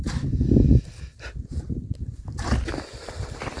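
Wind rumbling on the phone's microphone for about the first second, then quieter crunching of footsteps in deep snow, with handling noise as the camera is turned.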